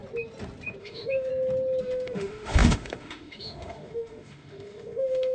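Ringneck dove cooing: low coos, one long steady note about a second in and another near the end. A single sharp knock about halfway through is the loudest sound.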